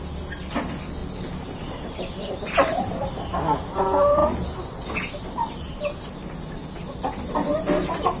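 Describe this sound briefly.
Domestic hens clucking softly in short, scattered runs of low calls while foraging, with a couple of sharp ticks and a faint steady high hiss behind them.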